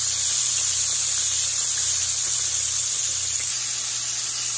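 Battered chicken drumsticks and wings deep-frying in hot vegetable oil in a skillet: the oil bubbles around the pieces in a steady sizzling hiss, about five minutes into the fry.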